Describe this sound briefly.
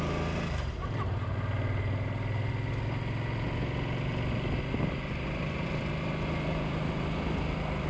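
Suzuki Boulevard M50 motorcycle's 805 cc V-twin engine running as the bike is ridden off.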